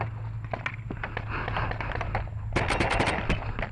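Paintball markers firing: scattered single shots, then a rapid burst of about eight shots about three seconds in, followed by one more loud shot.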